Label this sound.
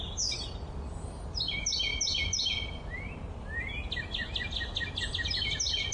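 bird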